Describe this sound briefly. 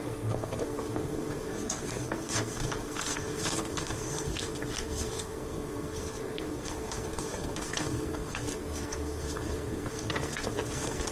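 Sheet of origami paper being folded and creased by hand: irregular crinkles and crackles as the paper is bent and pressed, over a faint steady hum.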